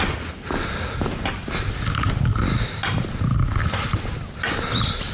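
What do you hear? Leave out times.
Footsteps on stone paving and stone steps at an irregular walking pace, with low rumbling noise on the microphone coming and going and indistinct voices.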